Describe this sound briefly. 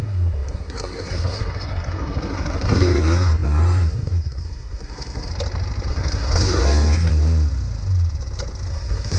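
KXD 200 cc ATV engine running off-road, its revs rising and falling several times over a heavy low rumble. Over it, the tyres clatter and scrape over wet stones and mud.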